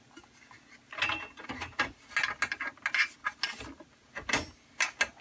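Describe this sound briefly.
Sheet-metal cover being fitted over a metal battery tray: irregular clicks, taps and short scrapes of metal on metal as it is shifted to line its tabs up with the holes in the tray's sides.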